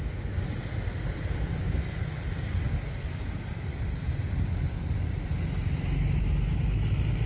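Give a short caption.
Diesel locomotive engine running as a locomotive-hauled train rolls slowly toward the microphone.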